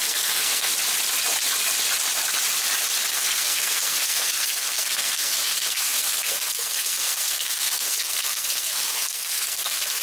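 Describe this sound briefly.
Small waterfall running down a mossy rock face, its streams and drops splashing steadily onto rocks and a shallow pool below.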